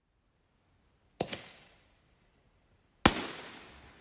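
A 60-gram, 24-shot fireworks cake (Flamingo Bombs) firing shells that break with reports: two sharp bangs about two seconds apart, the second louder, each followed by a rolling echo that fades.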